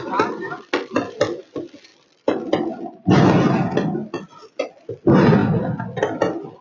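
Fireworks going off close by: a quick run of sharp bangs and crackles, then two much louder blasts about two seconds apart, each trailing off in a rumble.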